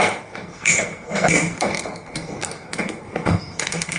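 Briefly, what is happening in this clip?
Hand tools clicking and clinking on metal as a long-handled socket tool undoes the stator mounting screws on a Honda Dio 50cc two-stroke engine. The clicks come irregularly.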